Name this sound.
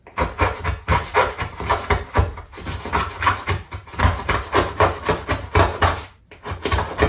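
pencil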